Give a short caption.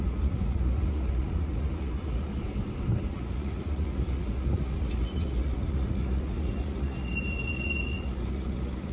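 Steady low rumble of a car being driven through city traffic.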